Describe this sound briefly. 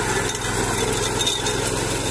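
Mini power weeder's 10 HP engine running steadily under load while its rotavator blades churn hard, cloddy soil.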